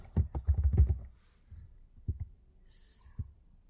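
Typing on a computer keyboard: a quick run of keystrokes in the first second or so, then a few single clicks, with a short hiss about three seconds in.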